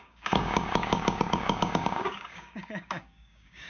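Ryobi SS30 string trimmer's two-stroke engine, run with no muffler, pull-started and firing in a rapid string of sharp pops, about ten a second, for under two seconds, then sputtering out about three seconds in. The engine, just freed from a seized piston, fires, so it still has compression.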